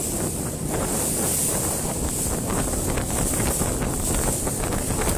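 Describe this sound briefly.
Strong wind buffeting the microphone on a fast-moving inflatable boat, over water rushing and splashing past the hull. Steady and loud throughout.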